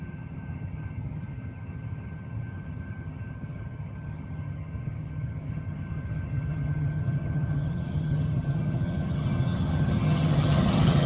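Approaching passenger train led by an EMD F59PHI diesel locomotive, its low engine rumble faint at first and growing steadily louder from about halfway through as it nears.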